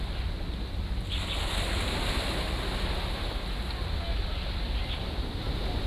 On the coast, Sound of the waves
Liouciou Township, Pingtung County, Taiwan, 1 November 2014